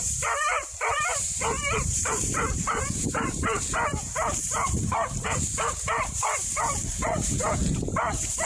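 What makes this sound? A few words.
dog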